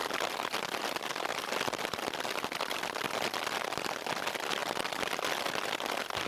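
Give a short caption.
Hail and heavy rain pelting a tarp overhead: a loud, steady clatter of countless small hits, with no let-up.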